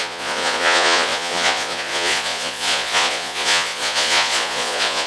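Latex twisting balloons rubbing against each other and against the fingers: an uneven, scratchy rubbing noise. The small black balloon bubbles for the eyes are being pushed in between the balloons of the face so that they stay wedged.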